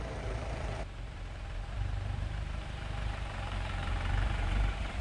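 Mahindra jeep engine running steadily at low revs as the jeep crawls along a dirt forest track: a steady low rumble.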